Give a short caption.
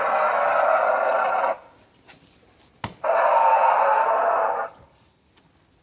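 Recorded dinosaur roars played through the walking T-rex costume's small built-in speaker.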